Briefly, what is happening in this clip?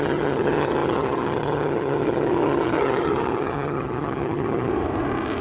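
Avro Vulcan XH558's four Rolls-Royce Olympus turbojets as the bomber flies overhead.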